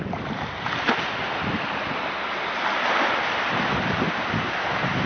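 Steady rushing of bay water washing at the shore, mixed with wind on the microphone. It grows a little louder about two and a half seconds in.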